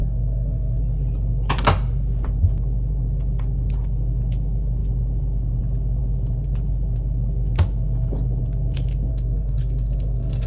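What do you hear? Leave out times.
Chef's knife knocking now and then on a plastic cutting board while chopping celery, garlic cloves and an onion, over a steady low hum.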